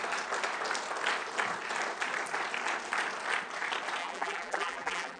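Congregation applauding: many hands clapping at once in a steady patter.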